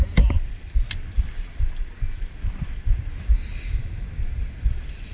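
Lake water lapping and washing against a concrete pier, with wind buffeting the microphone in uneven low thumps. A few sharp clicks come in the first second or so.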